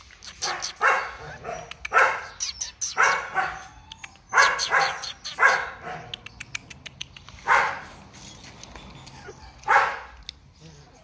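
Rottweiler puppies barking: about ten short, separate barks, coming close together at first and then spaced a couple of seconds apart toward the end.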